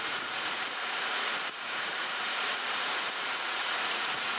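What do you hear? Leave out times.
A 2006 Chevrolet Malibu's engine idling, heard from beneath the car beside the exhaust pipe: a steady, even running noise with a faint steady hum.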